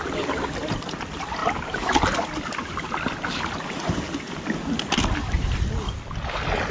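Canoe paddles dipping and pulling through canal water beside an inflatable kayak: irregular small splashes and drips. A low wind rumble on the microphone sets in about five seconds in.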